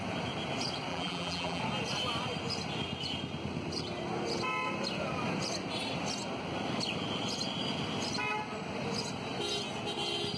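Slow road traffic of cars and motorbikes, with short car-horn toots, two clear ones about four and a half and eight and a half seconds in.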